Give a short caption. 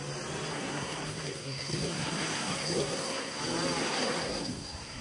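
DJI F450 quadcopter's four Emax MT2213 935kv brushless motors spinning 10-inch (1045) propellers with a steady buzz.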